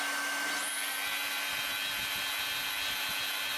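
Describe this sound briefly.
LST600B hand-held plastic extrusion welder running steadily, its hot-air blower giving a constant hum with a high whine.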